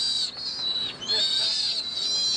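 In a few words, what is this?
sea otter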